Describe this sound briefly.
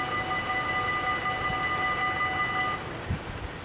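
Dutch level-crossing warning bells ringing with a steady pulsing tone.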